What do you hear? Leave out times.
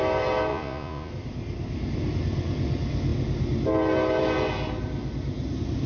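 Norfolk Southern diesel locomotive's air horn sounding the grade-crossing signal: two long blasts, a short one.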